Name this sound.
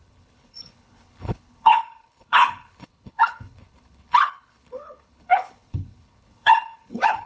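dog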